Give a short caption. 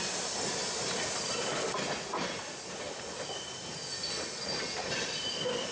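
The last covered hopper cars of a freight train rolling past and away on the rails: steel wheels clicking over the track with thin high squeals.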